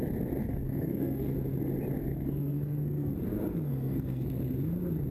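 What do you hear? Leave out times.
Vintage stand-up jet ski's two-stroke engine running steadily at speed.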